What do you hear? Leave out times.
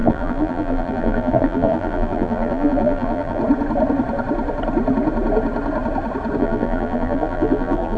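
Muffled rushing and gurgling of water picked up by a submerged camera, steady throughout, with occasional knocks.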